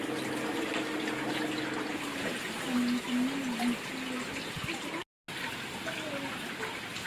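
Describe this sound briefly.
Water trickling steadily.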